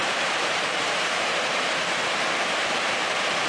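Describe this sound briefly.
Steady, loud rushing hiss of iron ore pellets pouring down the ore dock's steel chutes into a lake freighter's cargo hold.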